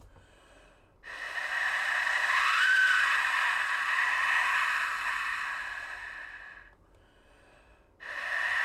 Soundscapes > Nature
Wind whistling. Simulated using an Acme Windmaster.